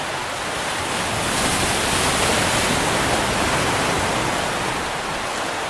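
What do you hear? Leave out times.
Sea water rushing and splashing along the hull of a wooden-style ship under way, with wind on the microphone.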